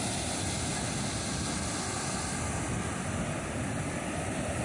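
Surf breaking and washing up a sandy beach, a steady rush, with wind rumbling on the microphone.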